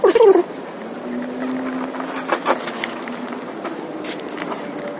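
Soft, scattered wet taps and squelches of hands shaping clay on a spinning potter's wheel. A brief wavering animal call comes right at the start.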